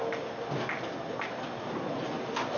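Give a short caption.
Bowling alley din: bowling balls rolling down the lanes and pins clattering.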